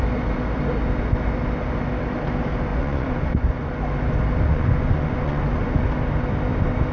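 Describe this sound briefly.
Railway station ambience.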